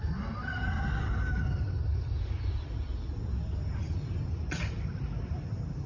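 A single air-rifle shot, a short sharp crack about three-quarters of the way through. Before it, a rooster crows faintly.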